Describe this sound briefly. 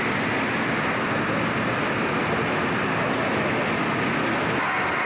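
Steady, even mechanical din of locomotive repair shop machinery, with no distinct beat, tone or knock.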